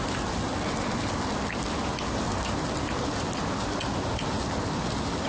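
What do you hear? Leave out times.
Pork belly sizzling on a griddle: a steady hiss with scattered sharp pops and ticks of spitting fat.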